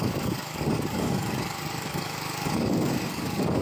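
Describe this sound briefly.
Wind buffeting the phone's microphone outdoors.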